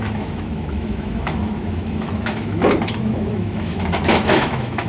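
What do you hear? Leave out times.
Sharp metallic clicks and knocks from a wrench and bar being worked against the rocker arms and valve gear of a 200cc loader-rickshaw engine's cylinder head, about half a dozen spread through, over a steady low hum.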